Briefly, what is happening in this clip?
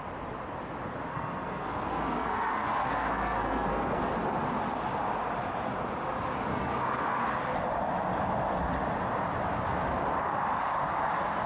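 Traffic on a dual carriageway: steady tyre and engine noise from passing lorries and cars, swelling as each vehicle goes by, with a low rumble while heavy trucks pass.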